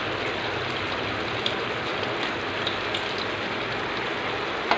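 Vegetables sizzling steadily in a hot steel kadai on a gas stove after tamarind water has gone in. A couple of light clicks come near the end.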